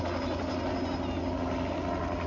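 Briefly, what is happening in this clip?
Light single-rotor helicopter flying low overhead.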